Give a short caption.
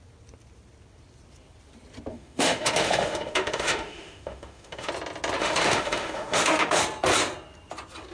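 A Coleman portable camp grill/stove being opened.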